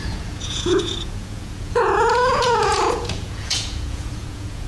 Sound effects > Animals
Cat purring and walking on parquet flooring. Gata ronroneando y caminado por encima de parquet.
purr, pet